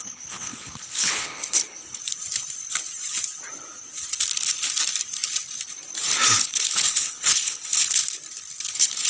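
Dry grass stalks and bare twigs rustling and crackling against the phone as someone pushes through them on foot. The rustling grows louder and busier from about four seconds in.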